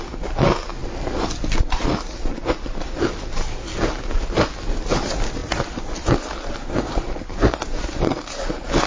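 Shaved ice being crunched and chewed, in irregular crisp crunches, with a metal spoon scraping and scooping through the ice in the bowl.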